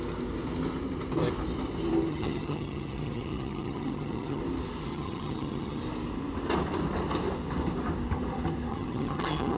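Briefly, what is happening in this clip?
Heavy diesel engines of dump trucks and a hydraulic excavator running steadily. Sharp knocks and clanks come now and then.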